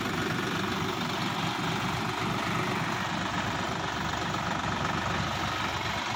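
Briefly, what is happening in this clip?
Sonalika DI-50 RX tractor's diesel engine running under load as the tractor climbs onto the road with its front wheels lifting.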